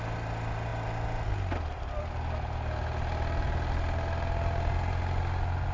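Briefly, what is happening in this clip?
A 1970 BMW R75's air-cooled flat-twin engine pulls away from a standstill, its note rising steadily through first gear.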